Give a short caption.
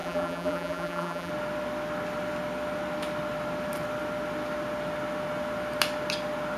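A steady hum with the scattered faint clicks and scrapes of a carving knife cutting into a wooden block, a few sharper clicks standing out among them.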